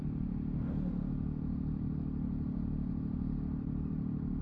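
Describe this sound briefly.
Motorcycle engines idling at a standstill, the nearest being the Triumph Daytona 675's inline three-cylinder.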